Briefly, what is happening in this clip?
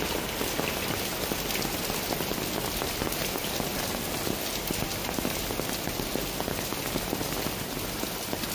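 Steady rain, with many separate drops striking the fabric of an umbrella held just overhead as sharp close taps over the even hiss of the downpour.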